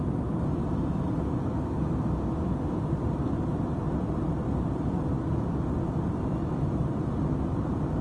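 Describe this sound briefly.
Jet airliner cabin noise in flight: a steady, loud rumble of engines and airflow heard inside the cabin, with a faint steady hum.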